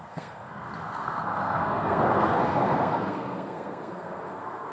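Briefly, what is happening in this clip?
A bush knife cutting through undergrowth.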